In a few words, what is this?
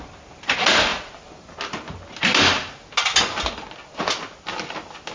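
drill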